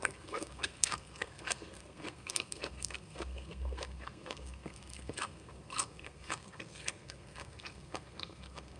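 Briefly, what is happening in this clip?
Close-miked chewing of crisp raw greens: a long run of short, sharp crunches and wet clicks.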